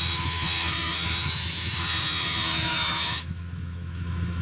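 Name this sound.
bench grinder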